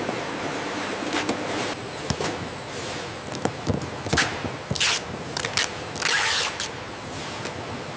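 Packing tape being pulled off a handheld tape gun and pressed onto cardboard boxes. It makes several short rips, most between about three and a half and six and a half seconds in, over a steady factory machinery hum.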